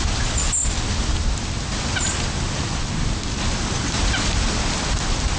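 Small birds giving a few brief, high chip notes, about half a second in, near the middle and again near the end, one of them falling in pitch. A steady low rumble lies under them.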